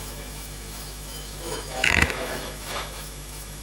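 A quiet room with one brief knock or rustle near the microphone about two seconds in, followed by a much fainter one about a second later.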